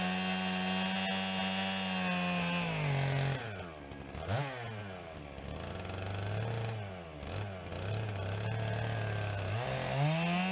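Stihl 661 two-stroke chainsaw at full throttle, cutting through dry seasoned oak. About three seconds in, the throttle is released and the saw drops to low, uneven revs, with one short blip. Near the end it revs back up to full speed.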